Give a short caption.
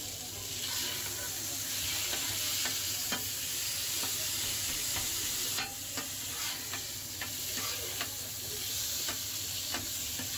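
Chopped meat sizzling on a flat-top griddle while a metal spatula scrapes and taps through it and against the steel plate.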